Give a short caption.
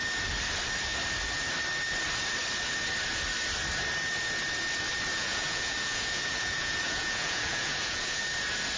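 Jet engine noise from a MiG-31 jet fighter.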